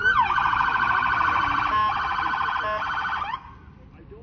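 An emergency vehicle's siren: a held tone gives way to a fast warble for about three seconds, then cuts off suddenly.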